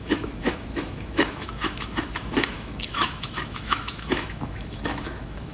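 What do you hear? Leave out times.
Close-miked crunching and chewing of frozen passion-fruit ice dusted with matcha, sharp crunches following each other in quick, irregular succession.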